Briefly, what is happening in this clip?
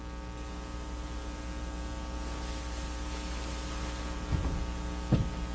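A steady low hum.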